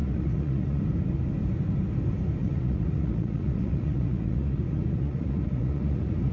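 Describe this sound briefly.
Steady low drone inside the cabin of a Boeing 747-400 in flight: the four engines and the airflow past the fuselage, unchanging throughout.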